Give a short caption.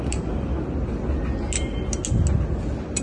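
MXNIUM Raid balisong being flipped: sharp metallic clicks as the handles and blade swing on their pivots and strike each other, scattered irregularly through the tricks.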